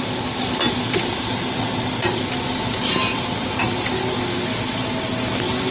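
Tomato masala sizzling in a metal cooking pot as taro slices sit in it, with three sharp clinks of a steel ladle knocking against the pot, about a second and a half apart.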